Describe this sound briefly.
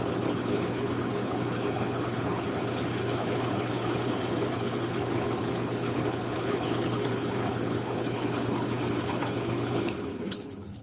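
Drill press motor running steadily while a small bit, about 1/8 inch, drills into a purpleheart handle.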